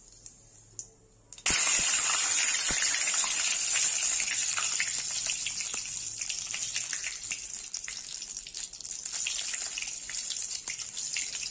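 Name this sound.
frying oil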